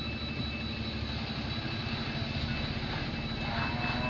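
Diesel engine of a heavily loaded 16-tyre Tata truck running under load as it climbs a steep hairpin bend, with a steady high whine over the low engine rumble.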